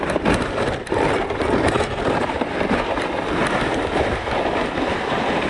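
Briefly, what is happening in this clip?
Loaded ice-fishing gear sled dragged over crusty snow and slushy lake ice right under the microphone: a steady scraping rumble with constant small knocks and rattles from the runners and the gear riding on it.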